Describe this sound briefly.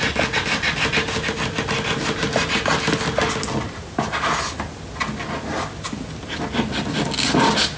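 X-Acto knife blade shaving the leftover ridge off a still-pliable, partly cured epoxy resin bangle.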